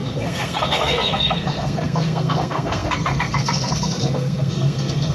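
Chickens clucking and small birds chirping in a rapid run for a few seconds, over a steady low hum.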